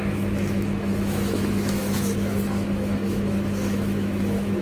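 Steady electric hum of a London Midland Class 323 electric multiple unit, heard from inside the carriage, as the train draws to a stop at a station platform.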